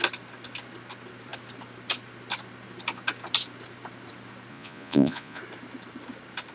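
Light, irregular clicks and ticks of a small screwdriver and fingers working on the grounding screw and plastic parts of a Dell Vostro 1100 laptop's hinge area, with one duller knock about four and a half seconds in.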